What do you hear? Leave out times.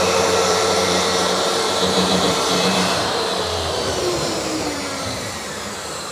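Makita track saw running and cutting a board along its guide rail, with a dust extractor running alongside.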